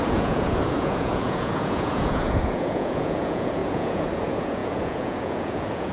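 Ocean waves breaking and surf washing over the shallows, a steady rush; it cuts off suddenly near the end.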